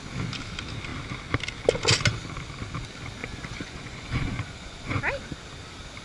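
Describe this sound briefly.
Outdoor camera audio of a sea lion training session.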